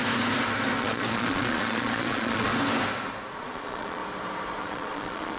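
Loud, steady mechanical running noise with a low hum in it, which cuts down sharply about two and a half seconds in to a quieter steady hum.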